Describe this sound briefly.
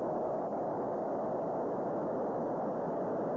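Loud, steady roar of the jumping combine's engine with no clear pitch.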